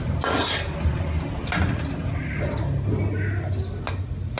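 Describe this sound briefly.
A spoon moving through the stir-fry and clinking against a china plate.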